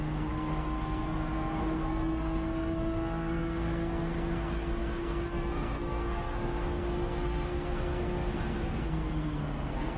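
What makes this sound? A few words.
race car engine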